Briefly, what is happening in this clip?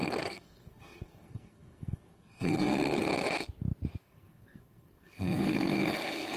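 A man snoring loudly in his sleep.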